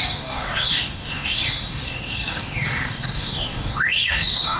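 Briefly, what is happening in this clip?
Several wild birds chirping and calling over one another in quick, rising and falling whistled notes.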